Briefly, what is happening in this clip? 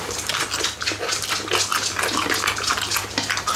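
Close-up eating sounds of crispy fried chicken wings: irregular crunching bites, chewing and lip-smacking, with occasional clicks of chopsticks on bowls.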